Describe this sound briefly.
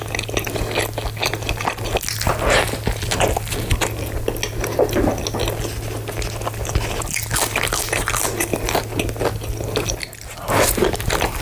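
Close-miked eating: big bites into a fast-food burger and chewing with a full mouth, with crunching and wet mouth sounds in an irregular stream.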